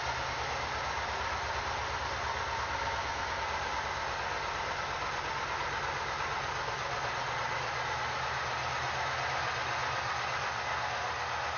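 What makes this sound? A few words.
motorcycle engine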